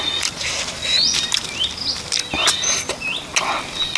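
Small birds chirping outdoors: short rising chirps repeated several times, over a thin steady high tone, with a few sharp clicks scattered through.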